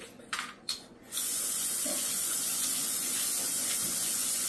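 A few light knocks, then about a second in water starts running steadily from a tap.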